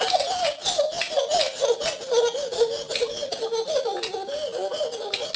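A high-pitched voice laughing without a break, its pitch wavering up and down.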